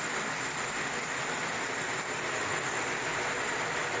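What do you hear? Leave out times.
Carton folder-gluer (gluing and pasting machine) running at speed, its belts and rollers carrying cartons through, with a steady, even mechanical noise.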